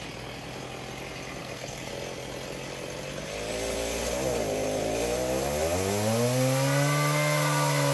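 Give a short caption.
A motor running loudly with a steady pitch.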